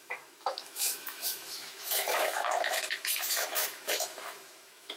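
Rustling and crinkling of trading-card packaging being handled and opened, a blaster box and its wrapped packs: short, irregular bursts of crackle.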